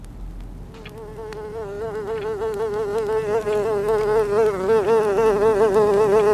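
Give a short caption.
An insect buzzing with a steady drone that wavers quickly in pitch.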